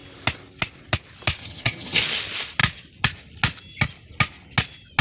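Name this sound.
machete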